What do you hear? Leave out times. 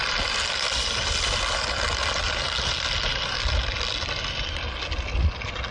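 Electric ducted fan of an FMS F-35 Lightning V2 64 mm RC jet running on the ground while the jet taxis.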